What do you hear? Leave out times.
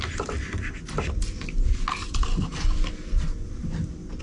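Putty knife scraping and tapping against a wooden window sill as a paste of sawdust and wood glue is forced into its cracks: scattered, irregular clicks and scrapes.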